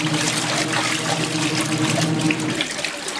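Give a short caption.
Kuppet twin-tub portable washer's wash motor driving the pulsator, with water churning and sloshing in the tub.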